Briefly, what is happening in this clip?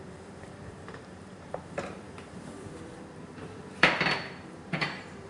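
A wooden spoon stirring and knocking in a stainless-steel saucepan on the stove, with a few short clattering knocks of pot and utensils.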